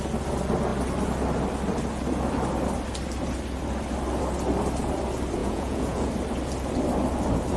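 Steady rain falling, with a low, continuous rumble of thunder underneath.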